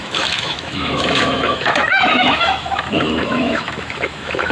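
Pig eating azolla from a metal bowl of water, with wet chomping and slurping, while poultry call in the background, loudest about two seconds in and again near the end.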